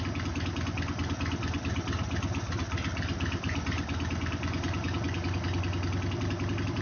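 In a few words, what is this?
motorcycle engine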